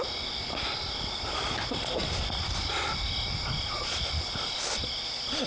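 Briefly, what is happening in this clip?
Crickets chirring steadily in a night-time field, with a few scattered soft knocks and brief low sounds.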